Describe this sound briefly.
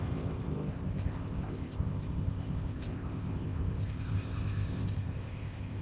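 Street ambience: a steady rumble of road traffic with people's voices in the background.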